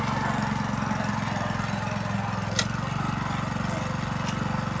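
Small engine of a tracked elk-pulling machine running steadily as it is driven over rough forest ground, with a few light clicks.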